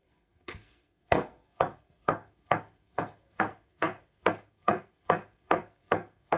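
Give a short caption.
Kitchen knife slicing a banana on a plastic cutting board.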